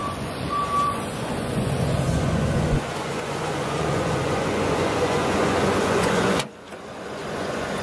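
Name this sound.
reversing alarm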